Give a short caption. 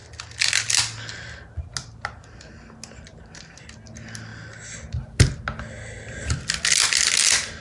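A Square-1 puzzle being turned at speed.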